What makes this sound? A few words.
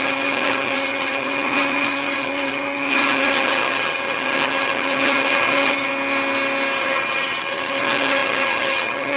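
rotary tool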